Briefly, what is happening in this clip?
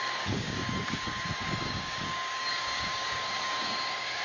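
Dyson V6 Absolute cordless stick vacuum running steadily with its dusting brush, a high motor whine over the rush of air, with scattered low bumps as the brush works the desk.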